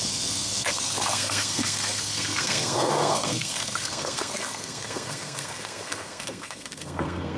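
Oars and oarlocks of a wooden rowing wherry being handled on the water: a sharp click about half a second in and a few lighter knocks, then a brief swish of water around two and a half seconds in as the oar blades move.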